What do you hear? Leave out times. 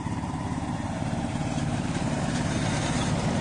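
A miniature 7¼-inch gauge diesel-outline locomotive and its passenger cars approach and pass close by on ground-level track. Their running sound grows steadily louder.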